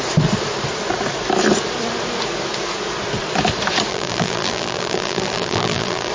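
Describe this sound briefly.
Honey bee colony buzzing steadily over an open hive, with scattered short knocks and clicks from wooden hive boxes and frames being handled.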